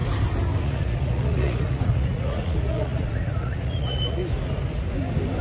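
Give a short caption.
Street traffic noise: vehicle engines running in a steady low rumble, with people's voices over it.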